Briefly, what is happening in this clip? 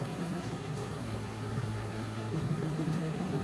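Cabin noise of a moving city bus: the engine's steady low hum and road noise, with a few faint light ticks.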